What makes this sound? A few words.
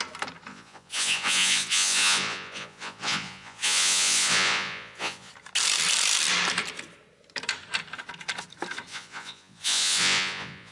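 power tool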